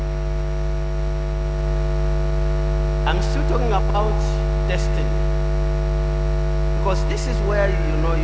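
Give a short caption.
Steady electrical mains hum from the sound system: a constant low buzz with a ladder of overtones above it, unchanging in level.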